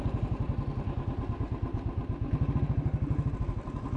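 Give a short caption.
Royal Enfield motorcycle engine running steadily while riding, rising and falling with the throttle.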